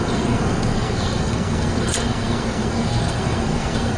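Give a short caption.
Outdoor ambience.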